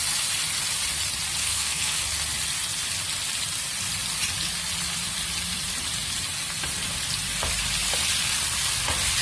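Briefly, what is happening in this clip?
Boiled amaranth leaves hitting hot oil and tempering in a kadai.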